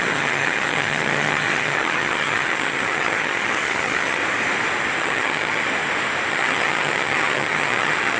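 Heavy tropical downpour together with fast-flowing floodwater running across a road: a loud, steady, even rush of water noise.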